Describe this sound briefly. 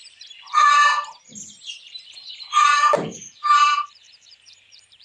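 Rooster giving its agitated call.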